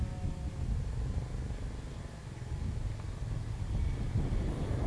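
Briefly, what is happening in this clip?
Twin electric brushless motors and three-blade propellers of a radio-controlled ATR 72-600 model plane whining as it flies overhead.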